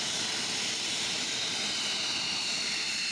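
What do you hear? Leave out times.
F-15J Eagle's F100 turbofan jet engines running on the ground: a loud, steady high-pitched whine with two strong tones over a jet rush.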